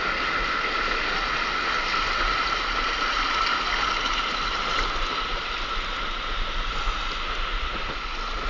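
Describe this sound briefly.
Whitewater from a broken wave washing steadily around a stand-up paddleboard as it rides in, with wind buffeting the microphone.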